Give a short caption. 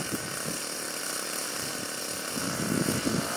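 Radio-controlled Align T-REX 700 DFC helicopter's gasoline engine running on the ground with its main rotor turning.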